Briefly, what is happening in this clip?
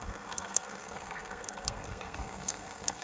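Thin stream of water pouring from a metal pipe into a plastic tub: a steady trickle and splash with many small drip-like clicks.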